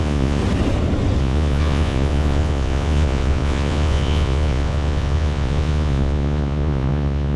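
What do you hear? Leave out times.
Steady wind buffeting a moving camera's microphone, over the constant low rumble of car traffic on a busy city avenue.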